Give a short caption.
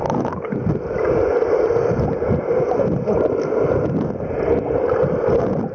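Muffled rushing and bubbling of water heard underwater, churned up by snorkellers' fin kicks and streams of air bubbles, with irregular low surges.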